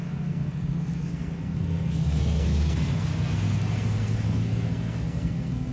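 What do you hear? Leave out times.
Downtown street traffic on a snowy road: a steady low engine hum with vehicles passing, their tyres hissing on the road.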